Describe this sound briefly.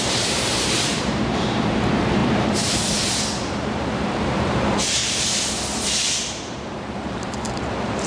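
Steady rushing air noise with a low hum underneath, as from a large shop drum fan.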